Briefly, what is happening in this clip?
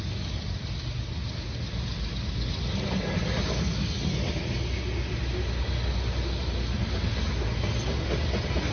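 A train rolling past.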